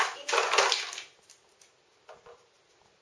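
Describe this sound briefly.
A dog paws and noses at a hard plastic Nina Ottosson Dog Casino treat puzzle, its pegs and pull-out drawers clattering and knocking in irregular bursts.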